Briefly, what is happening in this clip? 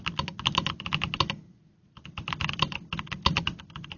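Custom mechanical keyboard, a Rama Works Koyu case with stock Boba U4T tactile switches and GMK Laser keycaps, being typed on in fast, dense runs of keystrokes.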